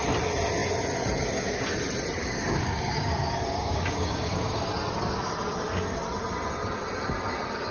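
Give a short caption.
Steam locomotive 34053 Sir Keith Park, a Bulleid Battle of Britain class Pacific, giving off a steady hiss of steam with no exhaust beats. A few faint knocks sound over the hiss.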